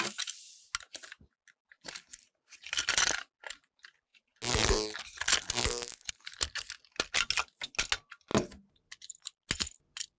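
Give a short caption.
Hands handling a small plastic Thomas the Tank Engine toy and its packaging: scattered clicks and taps of hard plastic with short bursts of crinkling.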